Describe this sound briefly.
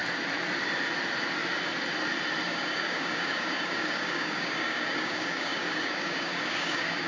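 Model railroad freight cars rolling past on track: a steady, even noise of small metal wheels running on the rails.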